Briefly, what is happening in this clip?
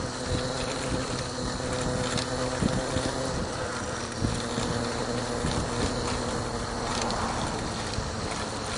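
A motor vehicle's engine running steadily.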